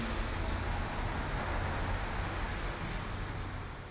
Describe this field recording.
Walking through the market, Walking in a small alley, Traditional small market